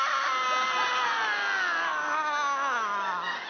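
A woman screams one long wordless scream into a microphone, acting out a small child's outburst. It slides steadily down in pitch and breaks off about three and a half seconds in.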